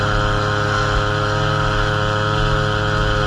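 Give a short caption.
Gas string trimmer engine running at high speed while the line edges grass along a bed border.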